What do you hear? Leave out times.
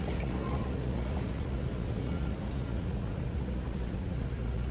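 Farm tractor engine running steadily as it tows a wagon past on gravel, a low rumble.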